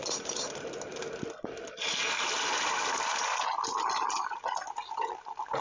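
Beaten egg poured from a steel bowl into hot oil in an iron kadai, sizzling steadily for about two seconds as the omelette spreads, then settling to light crackling. A short tap near the end.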